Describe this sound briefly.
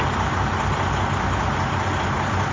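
Steady idling engine drone.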